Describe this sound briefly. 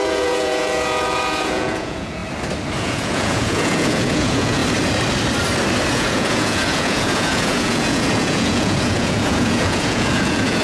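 Diesel locomotive air horn sounding several chord blasts as the train approaches. The last long blast drops in pitch as the locomotive goes past. From there on, the train's wheels rumble and clack steadily over the rails.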